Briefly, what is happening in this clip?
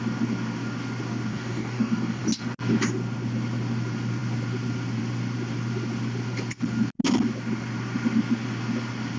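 Steady low mechanical hum, fan-like.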